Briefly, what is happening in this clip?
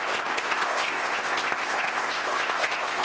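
An audience applauding steadily, a dense, even sound of many hands clapping in a hall.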